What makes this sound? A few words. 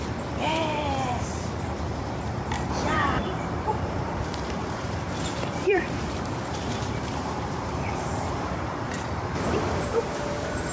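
woman's voice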